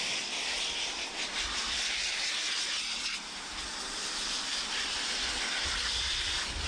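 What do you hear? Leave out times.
Water hissing steadily from a garden hose spray nozzle as it soaks a dog's coat.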